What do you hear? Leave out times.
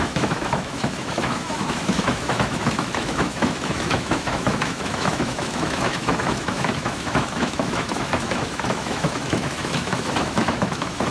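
Hailstones pelting the ground in a heavy storm: a dense, steady clatter of countless small impacts.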